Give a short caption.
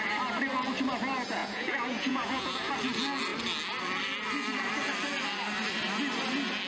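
Several small two-stroke motocross bikes racing on a dirt track, their engines revving up and down so that the pitch wavers constantly as they go through the corners.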